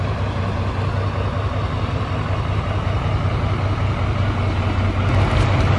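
Chevrolet pickup truck engine idling with a steady low hum, growing a little louder near the end.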